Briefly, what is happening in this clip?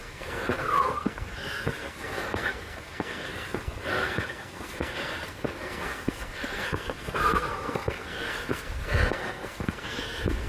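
A hiker breathing hard while climbing a steep granite slab, with shoes tapping and scuffing on the bare rock.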